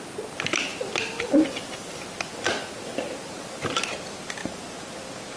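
A few light, scattered clicks and taps of small plastic Polly Pocket toys being handled.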